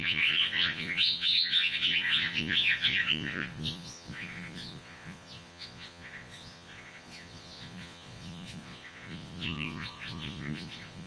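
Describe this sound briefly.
Bulbuls chattering in long, rapid, harsh bouts: a caged decoy bulbul scolding a wild bulbul perched nearby, a territorial challenge.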